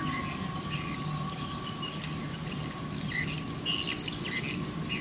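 Birds chirping in many short, quick calls, over the faint steady whine of a small electric RC plane motor flying away.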